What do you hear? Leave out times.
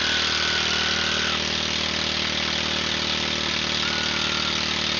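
Riding lawn mower engine running steadily under load while the rear wheel, its tire burst, spins on the bare rim against the ground, with a dense steady scraping noise over the engine.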